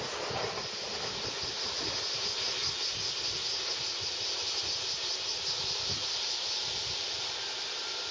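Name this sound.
electric train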